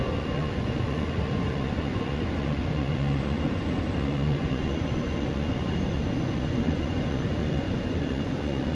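Mumbai Metro MRS-1 train, with BEML-built cars and Hitachi SiC inverters driving permanent-magnet motors, heard from inside the car while running: a steady low rumble of wheels on rail with a thin, constant high whine over it.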